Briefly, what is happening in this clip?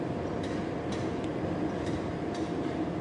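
Bobst PCR930 carton folder-gluer running steadily.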